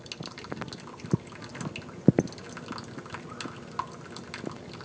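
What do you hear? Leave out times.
Rain dripping: irregular drops ticking and tapping over a faint wash of water.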